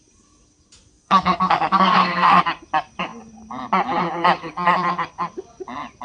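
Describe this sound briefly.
A flock of domestic geese honking.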